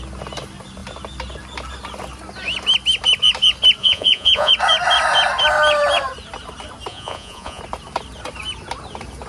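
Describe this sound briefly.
Muscovy ducklings peeping in runs of quick, high repeated calls, with short clicks of bills pecking grain against a metal basin.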